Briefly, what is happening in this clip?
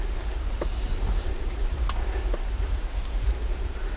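Insects trilling steadily in the woods.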